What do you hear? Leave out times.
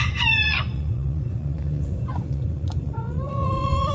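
Chickens in a run.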